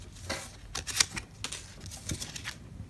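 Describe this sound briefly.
Pokémon trading cards being handled: a scatter of short, quiet slides and flicks of card against card as they are moved between the hands and set down.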